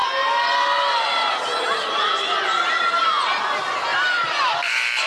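Basketball arena crowd noise, many voices shouting and calling over one another while play is stopped. A short scorer's-table horn blast sounds about four seconds in, as a substitution is made.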